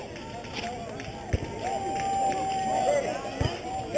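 Many overlapping voices of onlookers and players chattering and calling at a youth ball game, with one long held call in the middle and two short dull thumps.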